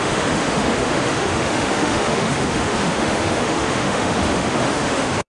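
Steady rush of heavy monsoon rain falling on rainforest canopy, cutting off abruptly near the end.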